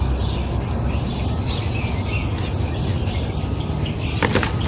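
Small birds chirping and twittering over a steady low background noise outdoors, with a brief sound about four and a half seconds in.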